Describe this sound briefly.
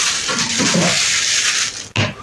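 Thin plastic bag crinkling and rustling as marinated shashlik meat is tipped out of it into a plastic bowl.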